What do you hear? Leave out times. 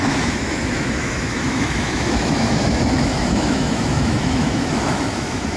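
Ocean surf breaking on a sandy beach and washing up the shore, rising and easing in slow surges, with wind rumbling on the microphone.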